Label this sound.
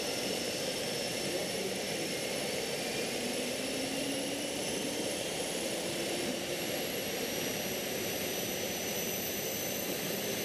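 model turbine engine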